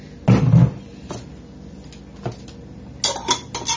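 A single heavy thump about half a second in, then from about three seconds in a quick run of light clinks: a wire whisk stirring a creamy mixture in a glass measuring cup.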